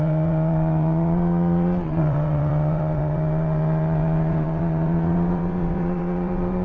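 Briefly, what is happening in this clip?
A 125 cc two-cylinder carburetted chopper motorcycle engine pulling under acceleration, its pitch climbing slowly.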